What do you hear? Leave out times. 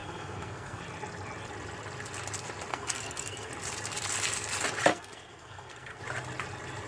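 Home kitchen cooking sounds: steel pots, a pressure-cooker lid and spoons clinking and scraping, with liquid sounds. A steady low hum runs underneath, broken by a few sharp clatters.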